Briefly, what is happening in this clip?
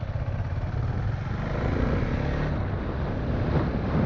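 KTM Duke motorcycle engine running steadily at low speed, heard from the rider's helmet.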